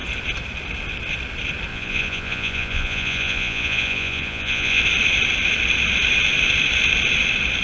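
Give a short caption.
Road noise from a bicycle riding along tarmac: tyres rolling and wind over the mounted camera, with a steady high hum over a low rumble.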